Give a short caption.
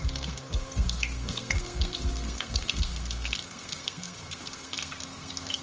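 Breadcrumb-coated prawns deep-frying in hot oil in a kadai: a steady, dense crackle and sizzle of bubbling oil.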